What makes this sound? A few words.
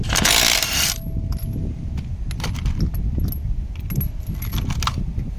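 impact wrench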